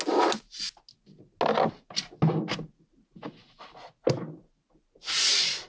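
Small magnetic balls clicking and scraping against each other and the work surface, in short separate bursts with pauses between them. The loudest burst comes near two seconds in, and a sharp click a little after four seconds.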